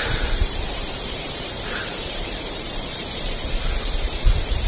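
Insects droning steadily in a high, continuous chorus, with a low rumble on the microphone near the end.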